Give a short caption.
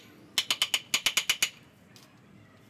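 Wooden mallet tapping a carving chisel into the trunk of a Nam Dien ficus bonsai, carving the wood.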